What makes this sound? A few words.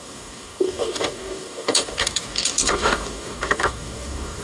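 metal parts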